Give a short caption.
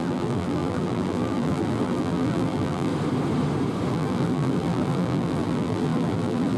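A long freight train of covered hopper wagons, hauled by a class 131 electric locomotive, rolling past on the rails as it pulls in to stop.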